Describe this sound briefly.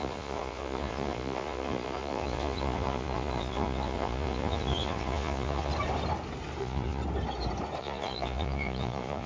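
Crawler bulldozer working stone: a steady diesel engine drone under the clatter and squeal of its steel tracks and the crunch of rock being pushed. The drone eases briefly a few times.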